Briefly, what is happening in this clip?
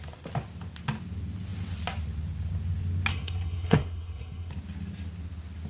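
Plastic doll and toy horse being handled.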